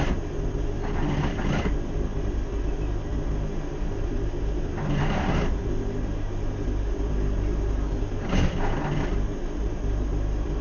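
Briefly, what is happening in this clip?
Industrial lockstitch sewing machine stitching cotton fabric in four short runs, with the steady low hum of its motor between them.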